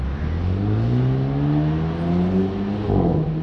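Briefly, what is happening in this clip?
Jaguar F-Type sports car accelerating hard.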